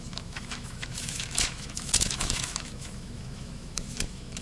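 Bible pages being turned and leafed through on a lectern: a few soft paper rustles and crinkles, the loudest about two seconds in.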